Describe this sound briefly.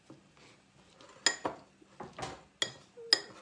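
Metal fork clinking against a ceramic bowl while mashing and mixing a soft garlic-butter and cheese paste.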